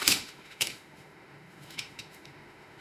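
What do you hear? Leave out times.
Small plastic packet crinkling and rustling as it is handled, with sharp clicks.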